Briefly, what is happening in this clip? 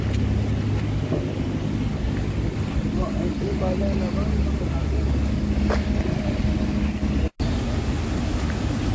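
City street ambience: a steady low rumble of traffic and idling vehicle engines.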